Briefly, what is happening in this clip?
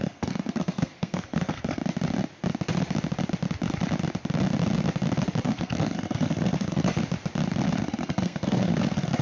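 Aerial fireworks display: many shells bursting in rapid succession, very loud.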